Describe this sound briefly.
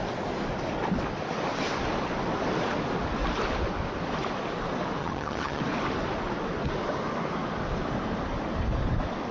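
Fast-flowing river rushing over rocks: a steady wash of moving water.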